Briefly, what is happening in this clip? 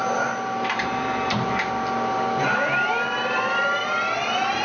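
Bridgeport Romi two-axis CNC lathe running a program just after cycle start, over a steady machine hum.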